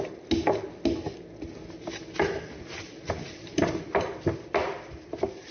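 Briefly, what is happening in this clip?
Gloved hands working a sheet of bread dough on a tabletop: frequent, irregular knocks and taps against the table over a steady low hum.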